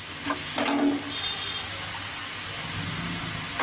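Raw chicken pieces sizzling in a hot pan of fried onion, tomato and mint masala, a steady hiss, with a few short knocks about a second in and again near the end.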